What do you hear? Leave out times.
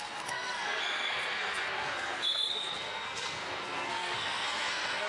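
Din of an indoor volleyball game in a large gym: many players and spectators calling out over one another.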